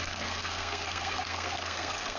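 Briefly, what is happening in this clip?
Steady rushing, trickling sound of running water with fine scattered ticks.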